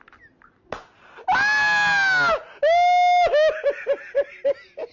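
A loud, high-pitched scream about a second in, then a second held shriek that breaks into rapid laughter, 'ha-ha-ha', fading away.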